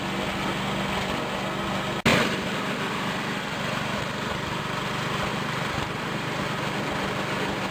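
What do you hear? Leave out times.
Foam and fabric shredding machine running steadily while shredding foam, a constant machine hum.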